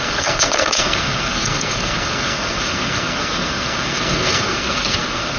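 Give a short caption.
A small white wipe handled and rubbed over a freshly fitted phone screen protector.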